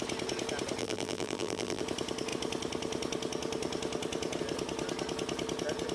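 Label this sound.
engine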